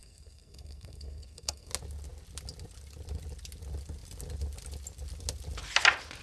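Kindling and wood shavings crackling and popping as a fire catches in a wood stove, scattered sharp clicks over a low rumble that builds about half a second in. A short louder rush comes near the end.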